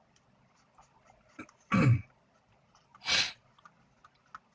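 A person clears their throat briefly, then sniffs about a second later, over faint ticks of a marker writing on paper.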